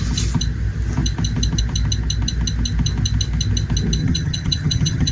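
Carrier Infinity touchscreen thermostat giving short, faint, high beeps as its up arrow is pressed to raise the heat setpoint: a few spaced beeps, then a quick run at about five a second.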